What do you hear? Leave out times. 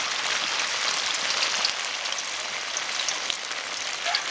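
Fish balls deep-frying in hot oil in a wok: a steady crackling sizzle.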